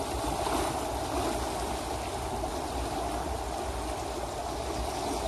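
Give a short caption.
River water rushing over a shallow, rippled riffle: a steady, unbroken rush of flowing water.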